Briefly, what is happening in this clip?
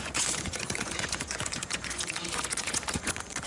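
Footsteps crunching and rustling through dry, trampled grass and straw over mud: a dense run of sharp crackles.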